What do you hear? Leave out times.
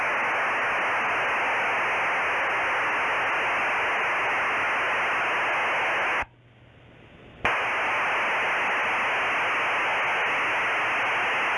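A third-generation automatic link establishment (3G ALE) HF radio transmission is heard as received audio.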